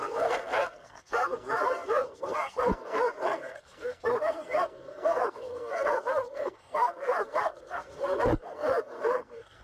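Several Kangal shepherd dogs barking at each other in rapid, overlapping volleys. Two dull low thumps cut through, one about two and a half seconds in and one near the end.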